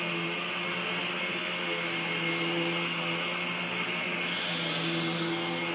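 Vacuum cleaner running steadily, a constant high whine over its motor and airflow noise.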